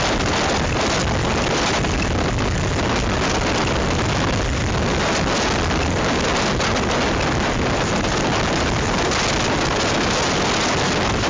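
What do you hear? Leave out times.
Motorcycle being ridden on a dirt track: loud, steady wind rush on the microphone over the engine running.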